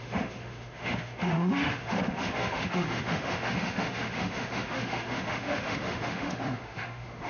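A poodle's paws scratching and digging rapidly at a leather ottoman cushion, a rasping rub that is loudest in the middle, with a short low wavering grumble from the dog about one and a half seconds in.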